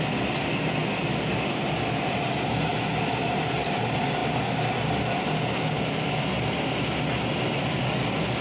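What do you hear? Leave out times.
Hot oil sizzling in a non-stick frying pan as whole pompano are laid in with metal tongs, over the bubbling of a pot of boiling shrimp. A few light clicks of the tongs against the pan.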